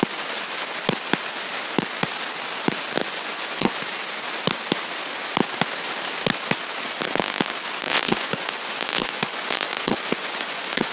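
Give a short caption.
Faulty audio track.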